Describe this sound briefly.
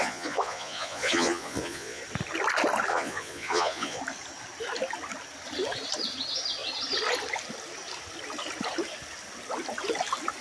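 Shallow river water trickling and rippling over a rocky riffle, faint and steady.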